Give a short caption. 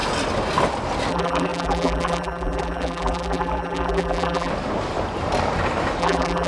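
Narrow-gauge steel-wheeled passenger coaches rolling past close by, wheels clicking over rail joints with intermittent wheel squeal on the curve.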